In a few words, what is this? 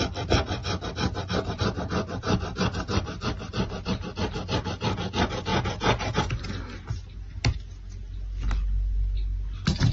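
scraping tool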